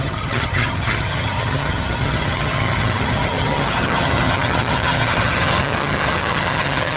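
Land Rover Discovery 4 engine running at low revs as the 4WD crawls through a rut, slowly growing louder as it comes close, with a single thud about four seconds in.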